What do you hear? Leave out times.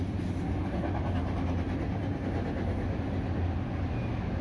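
Freight train cars (boxcars, covered hoppers and autoracks) rolling past, a steady loud rumble and clatter of steel wheels on rails.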